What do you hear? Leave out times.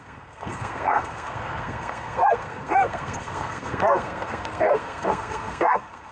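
Young dogs barking in play.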